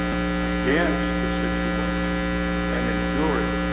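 Steady electrical mains hum in the recording, with faint, distant speech from someone talking off-microphone.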